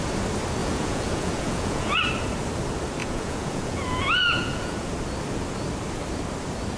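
Owl calling twice in the dark: two short calls sweeping upward in pitch about two seconds apart, the second longer, over a steady hiss.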